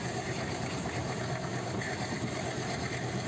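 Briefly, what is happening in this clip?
Steady running noise of a passenger train from aboard a moving carriage.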